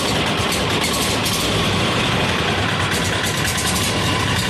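186FA single-cylinder air-cooled diesel engine running steadily on diesel fuel, loud, with a fast rhythmic clatter.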